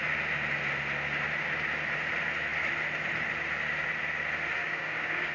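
Kubota DC60 rice combine harvester running steadily under load as it cuts and threshes rice, its diesel engine and machinery humming at an even pace.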